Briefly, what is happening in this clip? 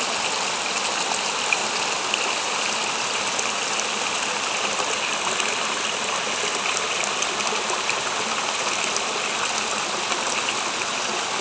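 Steady rush of running water, like a small stream or inflow pouring into a concrete pond, unchanging throughout.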